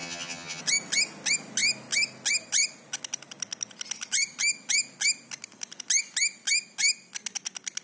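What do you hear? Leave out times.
Fischer's lovebird singing in the rapid, stuttering style that Indonesian keepers call konslet.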